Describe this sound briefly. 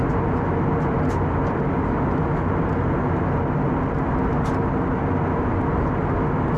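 Airbus A321neo cabin noise at a window seat beside the wing and engine during descent: a steady engine drone and rush of air with a constant hum.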